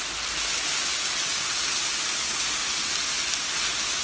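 Dried mloukhiyeh leaves frying with crushed garlic, onion and fresh coriander in a pot: a steady, even sizzle.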